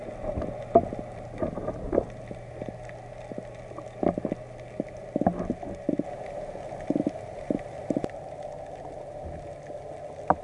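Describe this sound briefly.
Underwater sound heard through a camera's waterproof housing: a steady wash of water noise with scattered sharp clicks and knocks.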